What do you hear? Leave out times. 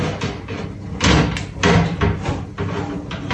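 Kitchen clatter: a few sharp knocks and bangs, like cupboard doors or dishware being handled.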